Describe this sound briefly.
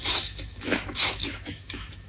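Close-up eating sounds: wet chewing and mouth clicks on rice noodles in curry broth.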